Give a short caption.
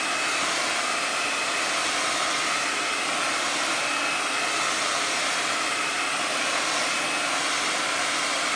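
Hand-held hair dryer blowing steadily, used to dry wet acrylic paint on paper.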